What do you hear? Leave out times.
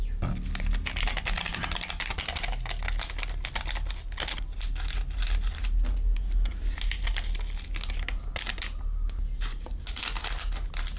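Plastic seasoning sachets crinkling as they are handled, snipped open with scissors and shaken out: a dense, irregular crackling with sharper snips and rustles.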